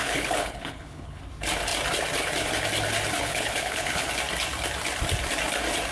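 Egg, oil and sugar being beaten by hand in a plastic bowl: quick, even wet strokes of the utensil through the liquid mixture, with a brief pause about a second in.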